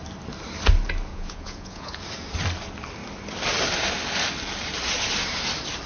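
Close-miked chewing of a bite of stuffed-crust pepperoni pizza, with small mouth clicks and a soft low thump about a second in. From about three and a half seconds in, a paper napkin rustles for roughly two seconds.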